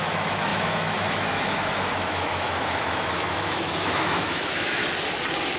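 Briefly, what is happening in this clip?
Heavy diesel truck engine running steadily.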